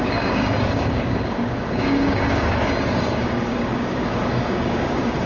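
Chamfer mill in a CNC boring mill's spindle cutting the welded edge of a stainless-steel (STS316) pipe nozzle: steady machine noise with a constant low hum, and a thin high-pitched cutting squeal from about half a second to three seconds in.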